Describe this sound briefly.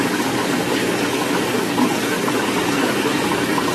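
Aquarium water bubbling faintly and steadily, with scattered tiny ticks.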